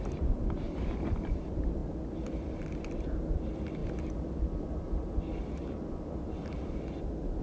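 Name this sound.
fish splashing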